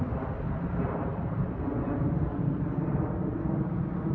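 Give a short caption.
Jet airliners taking off overhead. First a twin rear-engined regional jet's engine noise, with a rolling, sweeping tone as it climbs past.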